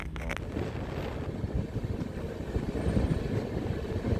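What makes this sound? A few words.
train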